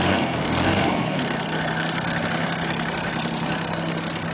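Bombardier MPV-20's three-cylinder diesel engine revving briefly as the hand throttle is moved, then settling to a steady idle about one and a half seconds in.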